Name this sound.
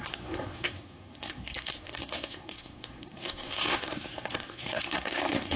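plastic wrapper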